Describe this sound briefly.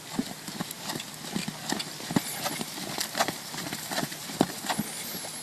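Horse trotting on a sand arena.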